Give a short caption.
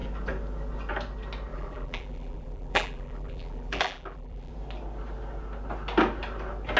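Scattered light knocks and clicks, about ten of them at irregular moments, as icing pens and gingerbread biscuits are handled and set down on a wooden chopping board, over a low steady hum.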